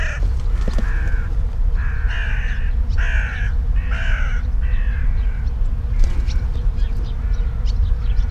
Berlin, Tempelhofer Feld - field ambience /w birds and aircraft
09:31 Berlin, Tempelhofer Feld - field ambience at morning
26 July 2021, 09:31